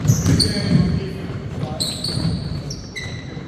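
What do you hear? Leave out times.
Basketball game on a hardwood gym court: a ball bouncing on the floor in repeated dribbles, sneakers squeaking in short high chirps, and voices calling out, all ringing in the hall.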